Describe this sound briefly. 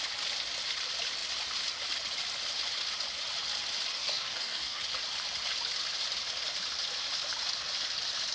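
Small stream of spring water trickling and splashing down over rock steps, as a steady hiss without letup.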